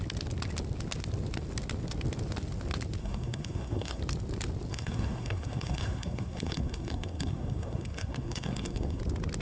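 Wood fire in a fireplace crackling: irregular sharp pops and snaps over a steady low rumble. The loudest pops come about half a second in, near the middle and near the end.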